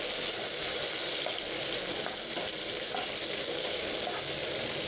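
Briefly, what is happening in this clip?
Chopped vegetables and whole spices sizzling in hot oil in a kadai.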